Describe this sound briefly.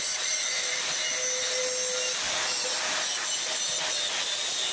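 Handheld electric sheet-metal cutter running as it cuts through steel sheet, in several stretches with short stops.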